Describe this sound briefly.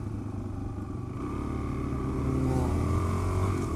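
Suzuki DR-Z400S single-cylinder four-stroke engine. It runs low and steady through a turn.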